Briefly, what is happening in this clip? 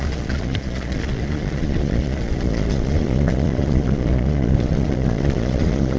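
Mountain bike riding fast on a leaf-covered dirt track: wind buffeting the camera microphone over the rumble of the tyres, with scattered small clicks.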